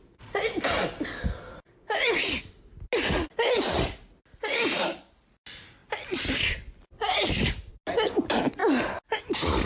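A woman sneezing over and over, about nine sharp sneezes in quick succession, roughly one a second.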